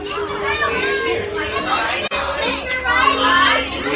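A roomful of children talking and calling out over one another, with no single voice standing out. The sound cuts out for a moment a little past halfway.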